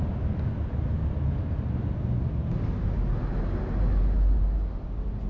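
Outdoor street ambience: a steady haze of road traffic with a low rumble, which swells deeper and louder about three and a half to four and a half seconds in.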